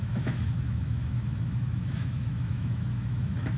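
Steady low hum and rumble with a couple of faint ticks.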